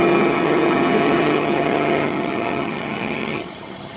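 Film soundtrack playing from a television speaker: a sustained drone of many held tones together, which fades and stops about three and a half seconds in.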